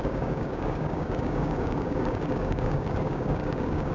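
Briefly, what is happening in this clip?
Car cabin noise while driving: engine and tyres running steadily on a paved road, heard from inside the car, slowly growing a little louder.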